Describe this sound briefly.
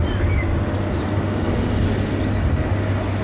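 Steady low rumble of a receding Class 47 diesel locomotive's Sulzer engine running far off down the line. Small birds chirp here and there over it.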